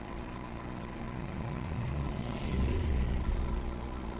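Diesel engine of a parked Scania S500 truck idling steadily close by, while a van's engine approaches and drives past, loudest about three seconds in.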